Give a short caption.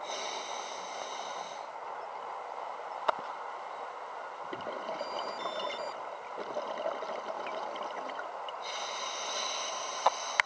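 Scuba regulator breathing underwater.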